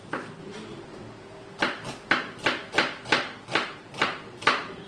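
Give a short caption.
Kitchen knife chopping through a vegetable onto a cutting board.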